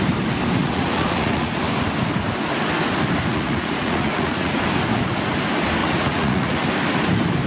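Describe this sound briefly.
Wind blowing across the microphone.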